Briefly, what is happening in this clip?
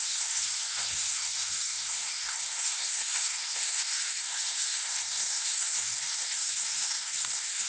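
Bacon rashers frying in a metal mess tin on a small gas canister stove: a steady sizzle that grows a little louder as more rashers go into the tin.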